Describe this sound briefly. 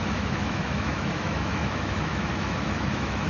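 Steady cabin noise of an airliner in cruise: an even low rumble of engines and rushing airflow, unchanging throughout.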